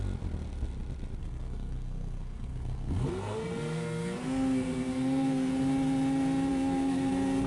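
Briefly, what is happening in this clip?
Vehicle engine idling.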